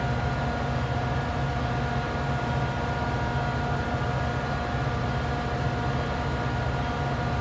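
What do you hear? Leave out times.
Metra commuter train standing with its two F40PH-3 diesel locomotives idling: a steady low rumble with a few steady held tones.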